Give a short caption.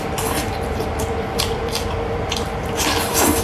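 Close-up eating sounds: a cooked chicken leg being torn apart by hand and chewed, with scattered short wet smacks and crackles. A steady faint hum sits underneath.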